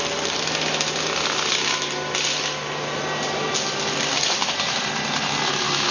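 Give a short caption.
Forestry mulcher running under load, its mulching head grinding brush and wood. A steady engine drone sits under a continuous crackle of splintering wood.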